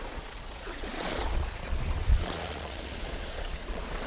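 Wind buffeting the microphone in uneven gusts, over small waves lapping and breaking on a lake shoreline.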